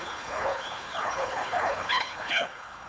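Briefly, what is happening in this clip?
Belgian Malinois barking in quick, repeated barks at a decoy in a bite suit who stands motionless. This is the guard bark of ring sport, where the dog holds the decoy by barking instead of biting.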